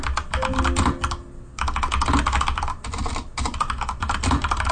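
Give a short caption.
Typing on a computer keyboard.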